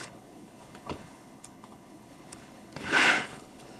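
Sticker sheet and planner paper being handled: a couple of faint taps, then a short paper rasp about three seconds in, as a sticker is peeled off or paper slides against paper.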